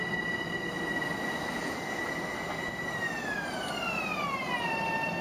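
Metro-North electric multiple-unit train pulling away along the track, running over a steady rumble with a high whine. About halfway through, the whine glides down by about an octave, then holds steady.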